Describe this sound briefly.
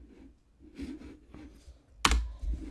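Scattered light clicks and taps from a computer keyboard and mouse.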